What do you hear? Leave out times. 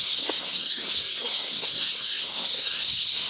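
A steady, high-pitched chorus of cicadas from the dense summer woods, with soft footsteps on an asphalt road.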